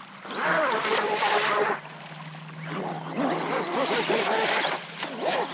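People's voices talking and exclaiming in bursts, over a steady low hum.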